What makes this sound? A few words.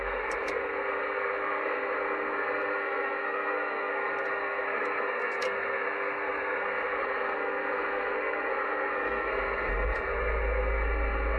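CB radio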